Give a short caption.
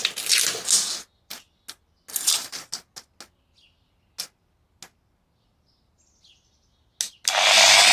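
Tape pulled off its roll and handled in scattered short bursts of peeling and rustling.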